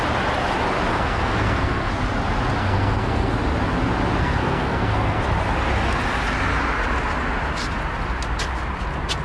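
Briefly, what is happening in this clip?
Road traffic on a city street: cars driving past close by, a steady rush of tyres and engines.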